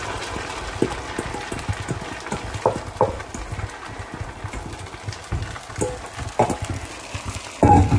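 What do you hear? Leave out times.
Beaten egg with moringa leaves sizzling in hot ghee and coconut oil in a non-stick frying pan, the sizzle strongest as the mixture goes in and slowly dying down.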